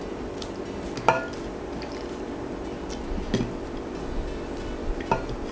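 A few sharp clinks of a hand knocking against a glass dish and a ceramic bowl while marinated prawns are moved between them. The loudest, with a short ring, comes about a second in and another about five seconds in, with a softer knock in between.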